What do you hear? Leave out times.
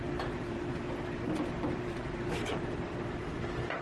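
Metal clicks, knocks and light clattering from an air-conditioner's pull-out disconnect and the condenser's sheet-metal service panel being handled and taken off, over a steady low hum.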